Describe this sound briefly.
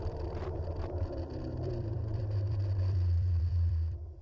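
Jet ski engine running; its pitch falls and the sound swells.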